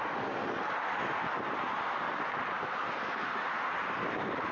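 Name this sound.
traffic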